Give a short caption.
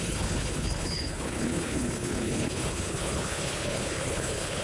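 Air-cooled flat-four engine of a classic Volkswagen Beetle running steadily at low revs.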